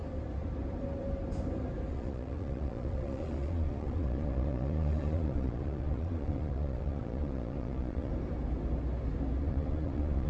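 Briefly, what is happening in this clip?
The Cummins ISL9 inline-six diesel and Allison B500R transmission of a 2012 New Flyer D60LFR articulated bus running under way, heard inside the passenger cabin as a steady low rumble with road noise.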